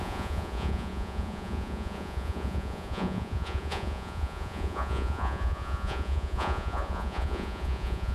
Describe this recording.
Recorded from the 5th floor of my apartment, in Barra, Salvador in Brazil. The seemingly never ending roadworks are in full swing in this World Cup 2014 host city. There are growing doubts that they will be finished in time. They say that all will be completed, but in the Brazilian way. With the paint still wet....The roadworks can be heard, as always, along with the omnipresent shore-break. The thunder is starting to roll in, as we are now in the rainy season. The ominous soundscape mirrors the growing unrest in the country, at this; "their" World Cup. Only 20 days to go.....